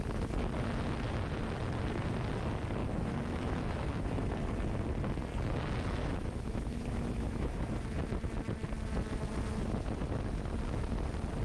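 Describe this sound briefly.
Multirotor drone's electric motors and propellers heard through its onboard camera's microphone: a loud, steady whir with a faint low hum, mixed with wind buffeting the microphone.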